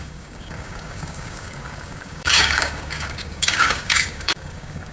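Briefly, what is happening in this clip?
Metal spoon stirring crab pieces in thick masala in a non-stick pan, scraping and clinking against the pan.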